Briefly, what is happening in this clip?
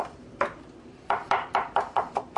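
Chef's knife mincing garlic on a plastic cutting board.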